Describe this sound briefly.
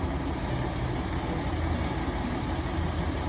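Garbage truck's diesel engine running at a steady idle while the truck stands stopped for a bin pickup.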